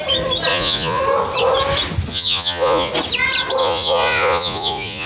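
Chickens clucking in low, repeated notes, with many short, high peeps from month-old chicks scattered through.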